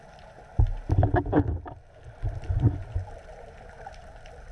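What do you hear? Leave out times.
Underwater sound picked up by a submerged camera.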